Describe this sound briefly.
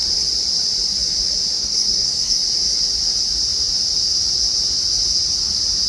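Steady high-pitched drone of insects, unbroken throughout, over a fainter low rumble from the rear of a passenger train moving away.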